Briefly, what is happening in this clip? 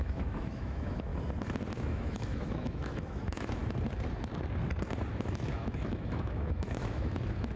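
Large aerial fireworks display: shells bursting in a dense, continuous barrage of booms that overlap without a pause.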